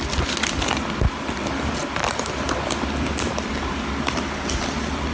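Handling noise from the recording phone being moved about: scattered clicks, taps and light rustles, with a dull knock about a second in and sharper clicks a little past two seconds and near the end.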